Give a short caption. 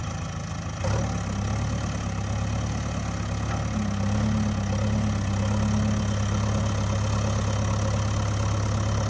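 Vehicle engine running with a steady low drone.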